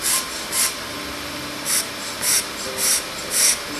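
Pastel pencil scratching on paper in short, quick strokes, about two a second, with a pause of about a second early in the run.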